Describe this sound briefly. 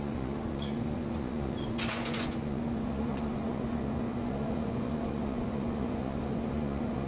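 Steel hand shears snipping thin glass tubing, giving a scattered run of sharp clicks and light clinks as the glass snaps and cut pieces drop onto a sheet-metal tray.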